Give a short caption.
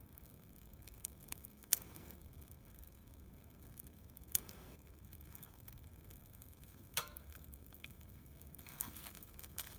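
Small twig-and-kindling campfire being tended: a handful of sharp snaps and crackles spread through the quiet, with brief rustling of dry twigs and leaves.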